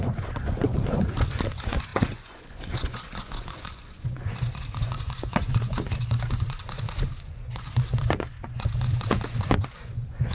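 An airsoft skirmish: a rapid, irregular run of sharp clicks and snaps from airsoft guns firing and BBs striking cardboard boxes, getting busier about halfway through. Cardboard rustles under a steady low rumble.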